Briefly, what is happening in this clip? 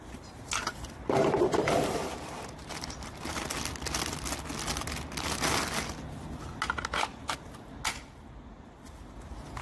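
Clear plastic bag crinkling and rustling as gloved hands handle the plastic battery adapter inside it, with a string of short sharp clicks and taps from plastic parts being handled before and after.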